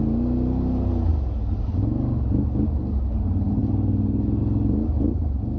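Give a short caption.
Quad bike (ATV) engine running close by, its pitch rising and falling again and again with the throttle.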